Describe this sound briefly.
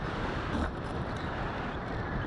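Skyhunter RC plane's electric motor and propeller heard from on board: a steady pitched tone with a high whine rises in, holds.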